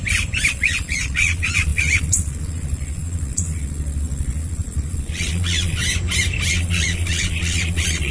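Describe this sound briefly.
Styrofoam block rubbed hard against the glass of a motorbike mirror, making rapid rough squeaks that imitate a yellow-vented bulbul's call to lure the bird. The squeaking comes in two runs with a quieter pause between them.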